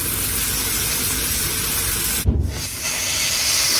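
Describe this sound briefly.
Bathroom tap running into the sink.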